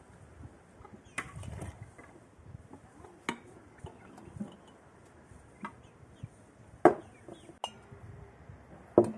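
Glass jar and metal bowls clinking and knocking on a wooden table as quince slices are handled and put into the jar. The sharp clinks come at irregular intervals, the loudest about seven and nine seconds in.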